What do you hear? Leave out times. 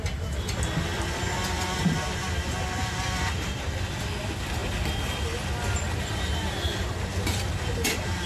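Steady low rumble and indistinct voices of a street-food stall, with a few sharp metal clinks of a ladle and spatula against the iron dosa griddle.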